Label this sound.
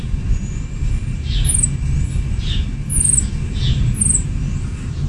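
marmoset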